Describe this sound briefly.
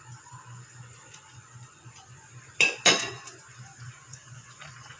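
A metal ladle clinking and knocking irregularly against the side of an aluminium cooking pot while leafy greens are stirred into simmering broth, over a steady low hum.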